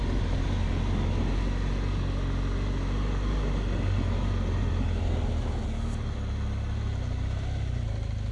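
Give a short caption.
Adventure motorcycle engine running steadily under way on a rocky gravel track.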